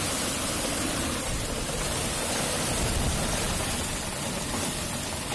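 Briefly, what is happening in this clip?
Hailstorm: large hailstones and heavy rain coming down hard, a loud, steady roar with no letup.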